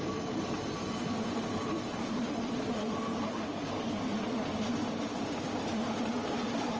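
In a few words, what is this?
train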